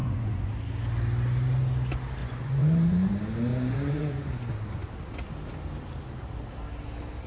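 Motor engine noise: a steady low hum, then an engine rising in pitch about three seconds in as it accelerates, fading over the second half.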